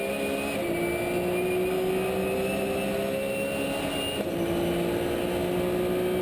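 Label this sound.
race car engine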